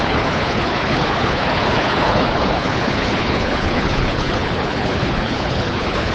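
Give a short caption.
River white water rushing steadily, an even noise that holds at the same level throughout.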